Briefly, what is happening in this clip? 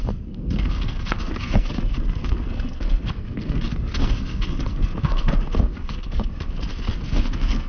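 Mountain bike riding fast down a rocky trail: a continuous rattle and clatter of tyres, chain and frame over stones.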